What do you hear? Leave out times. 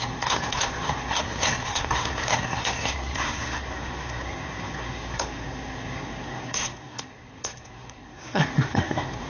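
High-voltage arc from a ZVS-driven flyback transformer burning through a light bulb's broken glass to the filament: irregular crackling snaps over a steady electrical hum.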